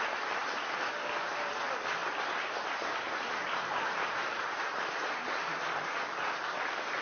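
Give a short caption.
A concert audience applauding.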